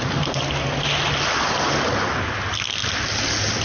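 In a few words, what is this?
waves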